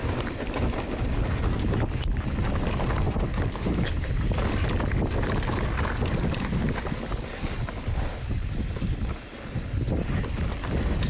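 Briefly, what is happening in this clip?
Wind rushing over the microphone of a mountain bike riding fast down dirt singletrack, over the tyres rolling on leaf-covered dirt and the rattle of the bike.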